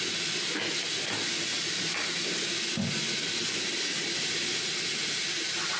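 Bathroom sink tap running: a steady hiss of water, with a few soft knocks in the first few seconds.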